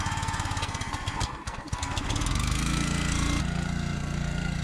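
Small gas engine of a Champion 27-ton log splitter catching and running unevenly for about two seconds, then settling into a steady run.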